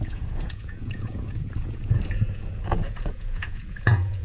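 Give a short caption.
Muffled underwater sound through an action camera's waterproof housing.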